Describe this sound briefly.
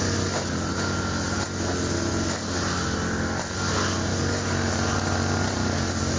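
Small petrol engines of brush cutters running steadily at working speed while cutting grass.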